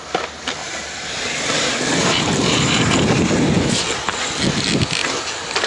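Skateboard wheels rolling over concrete, a steady rumble that swells through the middle, with a few sharp clacks of the board.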